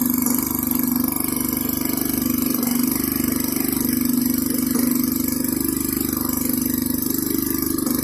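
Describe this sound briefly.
Maytag 72D two-stroke gasoline engine running steadily, driving an antique wringer washer whose rolls turn as clothes are fed through.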